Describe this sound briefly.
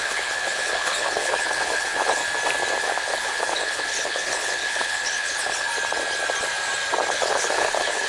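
Chalk scratching on a canvas as letters are traced, in a run of small irregular scrapes and ticks.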